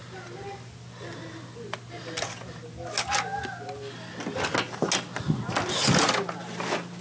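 Hotel keycard door lock and lever handle clicking and knocking as a door is unlocked and pushed open, with several sharp clicks from about two and a half seconds in. Faint murmuring voices in the first half and a steady low electrical hum run underneath.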